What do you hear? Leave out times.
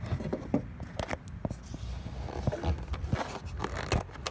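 Scattered sharp clicks and plastic scraping as long-nose pliers pry at a plastic push-pin harness clip and fingers work the MAF sensor's wiring connector.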